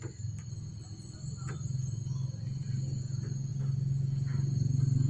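Insects trilling steadily in two high, unbroken tones over a low rumble that gradually swells louder, with a few light clicks in the first two seconds.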